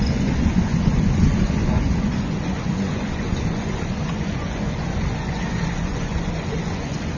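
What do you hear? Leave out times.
Steady low rumble and rush of a fast-flowing, flood-swollen muddy river current.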